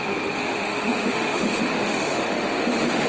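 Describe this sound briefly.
Metro-North M8 electric multiple unit pulling out of the station and picking up speed, its traction motors whining upward in pitch over the rumble and clicking of its wheels.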